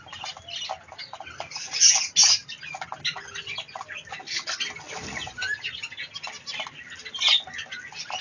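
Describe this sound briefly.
A flock of small aviary birds, zebra finches and budgerigars, chirping and calling over one another in short, dense bursts. Many quick clicks run through it, from the birds pecking seed.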